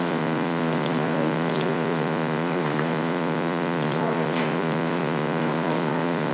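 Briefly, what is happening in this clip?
Steady electrical hum picked up by the recording microphone, with a few faint clicks, like mouse clicks, scattered through it.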